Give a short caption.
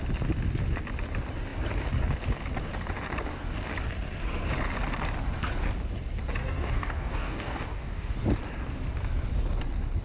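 Wind buffeting the microphone of a camera on a mountain bike riding a dirt trail, with tyre rumble over the dirt and scattered knocks and rattles from the bike over bumps.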